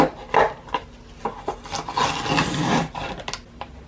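Plastic lid being pulled off a large Meiji Bulgaria yogurt tub: two sharp snapping clicks, the second the loudest, then about a second of rubbing and scraping at the tub, ending in a few light clicks.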